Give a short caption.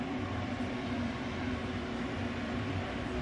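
Steady machine-like hum: a few held low tones over an even wash of noise, unchanging throughout.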